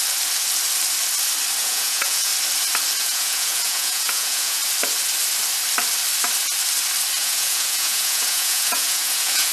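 Vegetables sizzling in hot oil and masala in a pan as they are scraped in from a plate and stirred, with a wooden spatula scraping and clicking now and then against the plate and pan.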